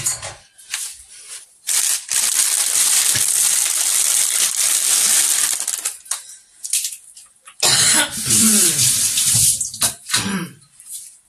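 Water running steadily from a tap for about four seconds, then a person's voice for a couple of seconds.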